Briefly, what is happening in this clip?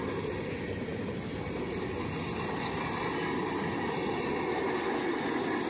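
A freight train's cars rolling past at close range: covered hoppers, gondolas and tank cars, their steel wheels making a steady, loud rumble on the rails.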